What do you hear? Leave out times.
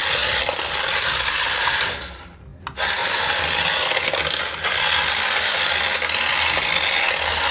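Small electric motor and plastic gears of a remote-control toy pram pod whirring as it drives across a tile floor.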